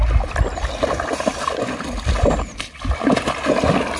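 Irregular splashing and sloshing of water from a hooked rohu thrashing at the surface as it is played on a rod in shallow water.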